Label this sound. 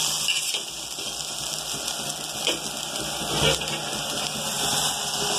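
frying oil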